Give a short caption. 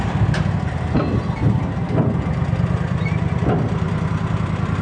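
Engine of an Ant rail-car mover running steadily as it hauls a railcar onto a transfer table, with a few scattered knocks from the moving car.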